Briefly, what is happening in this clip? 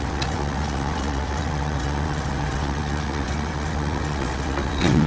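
Grimme Tectron 410 self-propelled potato harvester and a New Holland tractor with its trailer running together under load: a steady, heavy diesel drone with machinery rattle. A few sharper knocks break through.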